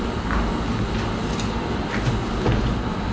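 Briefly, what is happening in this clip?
Steady low rumble with a few dull knocks as a heavy truck tyre is tipped and handled on concrete.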